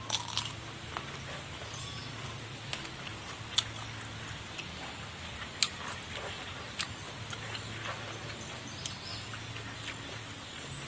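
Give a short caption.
Close-miked mukbang eating: a person biting and chewing roasted fish and fresh vegetables, with scattered crisp crunches and clicks.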